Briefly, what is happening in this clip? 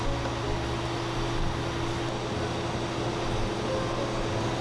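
Steady machine hum, like a fan or refrigeration unit.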